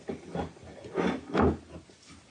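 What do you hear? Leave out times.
A steel pipe clamp being handled and fitted against a plywood cabinet: a run of irregular wooden knocks and metal clatter.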